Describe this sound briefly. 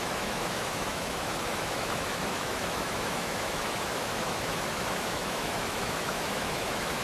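A small river in full flow, white water rushing over rapids and a small waterfall between boulders: a steady, unbroken rush.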